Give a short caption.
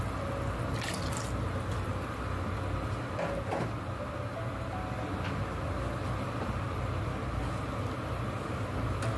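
Thin curry sloshing and simmering in an aluminium pot as a steel ladle stirs it, with a few sharp clinks of the ladle against the pot.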